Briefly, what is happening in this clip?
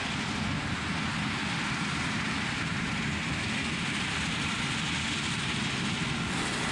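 Claas Lexion 7500 Terra Trac combine harvester threshing soybeans: engine and threshing machinery running steadily, growing louder as it approaches.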